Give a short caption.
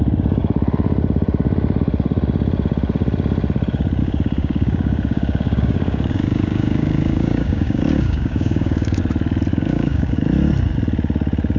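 KTM four-stroke motorcycle engine running under way, its note dipping and coming back up several times through the ride.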